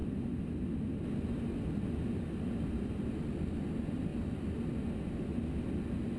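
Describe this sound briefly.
Steady low rumble of cockpit noise in an Airbus A330-300 on final approach, with a constant hum running through it.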